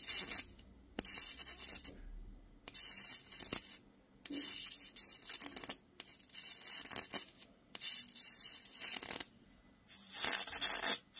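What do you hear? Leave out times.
High-voltage electric arc crackling and sizzling between a flyback transformer's pin and a nearby wire.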